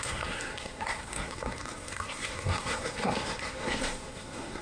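Border collies eating soft, wet food: chewing, licking and lip-smacking, with scattered small clicks.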